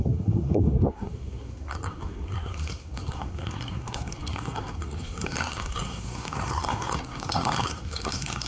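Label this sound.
water pouring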